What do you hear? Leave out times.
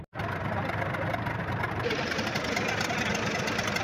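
An engine running steadily.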